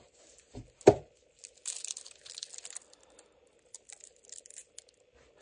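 Handling noise from gloved hands and a stainless-steel diver's watch with its box. There is one sharp knock about half a second in, then about a second of cotton-glove rustling and a few light clicks. A faint steady electrical hum from the recording equipment runs underneath.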